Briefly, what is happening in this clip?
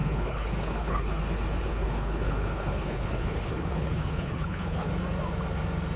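City bus engine running while the bus drives, heard from inside the passenger cabin as a continuous low drone.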